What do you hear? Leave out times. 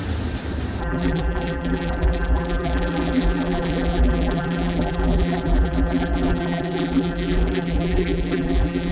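Union Pacific mixed freight train's cars rolling past at close range: a steady heavy low rumble with wheels clicking over the rail joints. A faint thin high whine runs under it.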